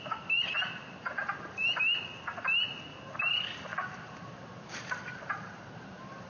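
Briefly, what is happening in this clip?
A chorus of frogs calling.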